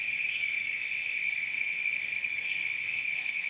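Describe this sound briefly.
Night insect chorus: a steady, high, unbroken trill.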